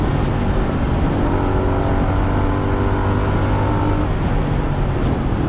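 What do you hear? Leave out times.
Royal Enfield Continental GT 650 parallel-twin engine through an aftermarket Powerage exhaust, pulling under throttle while riding.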